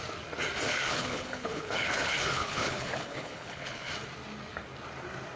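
Silicone spatula stirring hot sugar syrup with gelatin in a steel pot: faint swishing and sloshing, with a few light clicks of the spatula against the pot, easing off after about two seconds.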